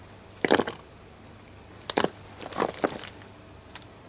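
Small items being put back into a handbag: a few short knocks and rustles as things land in the bag, about a second in and again between two and three seconds.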